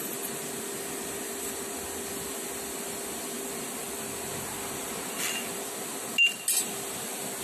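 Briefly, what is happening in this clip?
Vertical milling machine running, its spiral end mill cutting slots into hardened steel wood-chipper knives: a steady hum with a constant tone.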